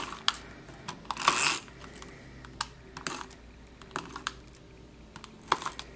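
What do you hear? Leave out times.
Elmer's Dotto adhesive tape runner rolled over paper in short strokes: irregular clicks and brief rasping strokes.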